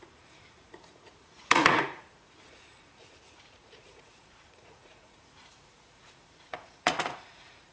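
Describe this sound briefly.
Small outboard-motor carburetor being taken apart by hand with a screwdriver.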